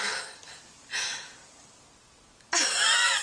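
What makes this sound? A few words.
woman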